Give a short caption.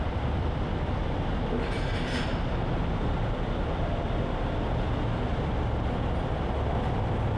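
Heavy machinery running steadily with a low rumble, typical of a diesel tanker truck and its pump working while loading oily water.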